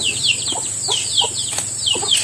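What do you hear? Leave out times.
Farmyard background.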